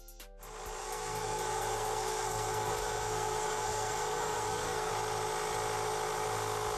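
A Central Machinery bench belt sander starts running about half a second in and runs steadily, with a faint regular pulse. A cast-aluminium throttle body is held against the belt to grind its tabs down.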